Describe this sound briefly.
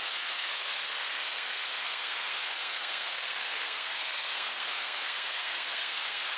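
Steady, even rush of river whitewater at a falls, a continuous hiss with no breaks or changes.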